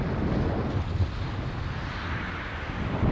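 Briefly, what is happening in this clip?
Wind rushing over a pole-mounted action camera while skiing downhill, with skis scraping and hissing on packed snow and recurring brief louder swishes as the skis turn.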